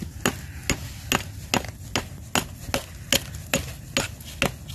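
Rock hammer chipping at a mineralized rock face of sulfides and magnetite in schist: a steady run of about thirteen sharp, evenly spaced strikes, a little over two a second, breaking the rock away to expose the pod.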